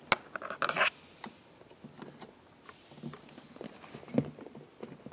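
Scattered small clicks and scrapes as a metal light-switch yoke and its mounting screw are handled and worked into a wall box against the plaster, with a sharp click about half a second in and a short scrape just after.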